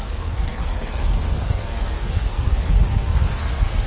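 A steady, high-pitched chorus of insects trilling without a break, over a low, uneven rumble.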